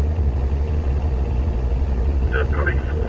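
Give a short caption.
Cat D11T dozer's C32 diesel engine idling with a steady low rumble, heard from inside the cab.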